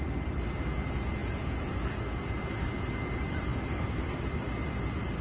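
Steady, loud rushing rumble from a container-ship fire being doused by water-cannon jets, with no distinct knocks or bangs.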